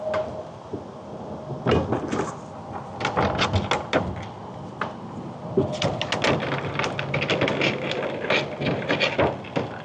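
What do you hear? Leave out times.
Pliers and gloved hands taking the clip and fuel hose off the fuel valve nipple of a small engine.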